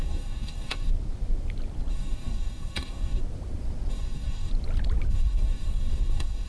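Steady low rumble of wind buffeting the microphone and water around a fishing kayak, with three sharp clicks: about a second in, at three seconds and just after six seconds.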